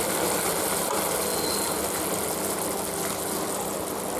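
Lemon chicken in yogurt gravy simmering in a kadai on a gas burner: a steady bubbling hiss with a faint hum underneath, and one short click about half a second in.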